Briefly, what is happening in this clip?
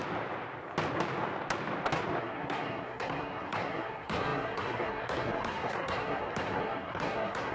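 Daytime aerial fireworks.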